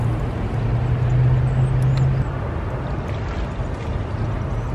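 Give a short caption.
A boat motor running steadily with a low hum, its pitch stepping up and down several times as its speed is changed.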